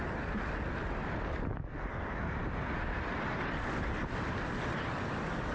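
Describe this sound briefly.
Whitewater rapids rushing and churning around a small kayak, heard as a steady, full noise mixed with wind buffeting the action-camera microphone.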